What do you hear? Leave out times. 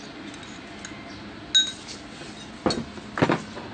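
Metal spoon clinking against a small bowl as chilli sauce is scraped into a bowl of noodles: three sharp ringing clinks.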